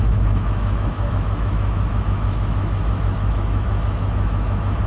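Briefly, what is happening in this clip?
A CrossCountry Voyager (Class 220/221) diesel multiple unit's underfloor diesel engines and wheels running past at close range.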